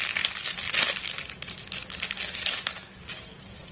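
Clear plastic packaging crinkling and crackling in the hands as a pair of earrings is unwrapped. It is busiest for the first three seconds, then quieter.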